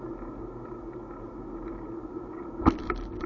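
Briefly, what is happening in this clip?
Steady ride noise of a two-wheeler with a camera mounted on it, an even hum with a few sharp knocks.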